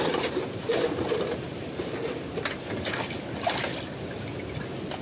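Water sloshing and trickling in a plastic basin as plastic bottles are rinsed by hand, with a few light knocks of plastic.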